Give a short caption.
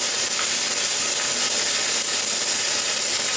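Stick (MMA) welding arc from a basic electrode run at 160 amps.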